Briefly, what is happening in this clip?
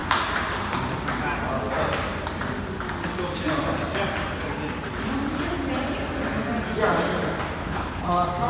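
Table tennis ball clicking off the paddles and the table through rallies.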